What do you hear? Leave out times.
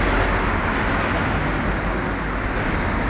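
Steady road traffic noise from vehicles passing on a busy road, heard as a low, even rumble with no distinct events.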